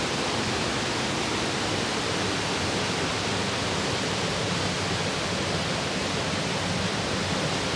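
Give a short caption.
Waterfall pouring into its plunge pool: a steady, unbroken rush of falling water.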